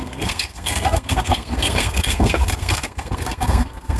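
A low, fluctuating rumble with scattered faint knocks and brief, faint voice fragments.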